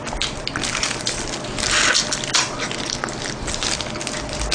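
Close-miked eating: sauce-coated fried chicken being picked up with a plastic-gloved hand, bitten and chewed, heard as a string of small wet clicks and squishes, busiest about one and a half to two and a half seconds in.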